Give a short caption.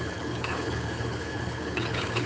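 Wire balloon whisk stirring a runny dough batter in a plastic bowl.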